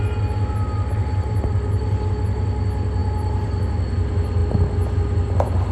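Diesel engine of a Pakistan Railways HGMU-30-R diesel-electric locomotive running with a steady low drone, with a constant whine over it.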